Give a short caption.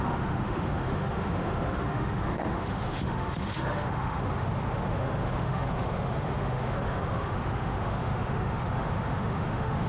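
Wooden kubb pieces knocking together.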